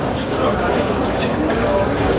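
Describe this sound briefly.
Restaurant background chatter, a steady murmur of other diners' voices.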